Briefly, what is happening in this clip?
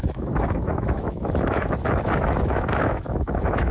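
Strong wind buffeting the microphone on an exposed mountain ridge, loud and gusting unevenly, with rumbling surges.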